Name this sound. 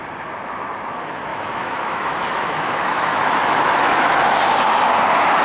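jet aircraft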